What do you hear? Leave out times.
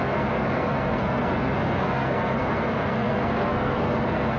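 Kubota M6-131 tractor's diesel engine running steadily under load while driving a Kuhn GMD 800 disc mower through hay.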